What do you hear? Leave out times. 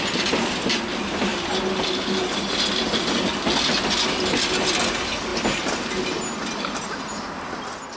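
Slow-moving vintage electric train, the Trossinger Eisenbahn's 1938 Esslingen railcar T3 hauling the ET 91 glass railcar, rolling over jointed track and points: wheels clicking and knocking over rail joints over a steady running hum.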